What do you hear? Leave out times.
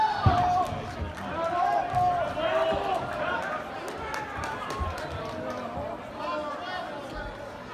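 Basketball game sounds in a school gym: the ball bouncing on the hardwood court in short sharp thuds, mixed with spectators' voices and shouts echoing around the hall.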